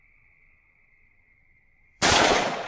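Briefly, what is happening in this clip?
Rifle gunfire at hogs: a single shot.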